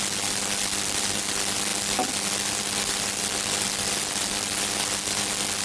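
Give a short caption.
Steady hiss and low electrical hum of a live broadcast feed from a large hall, with faint distant voices now and then.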